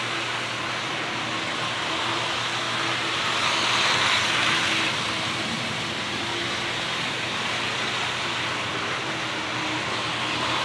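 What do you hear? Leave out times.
HO scale model train running laps on a DC-powered layout.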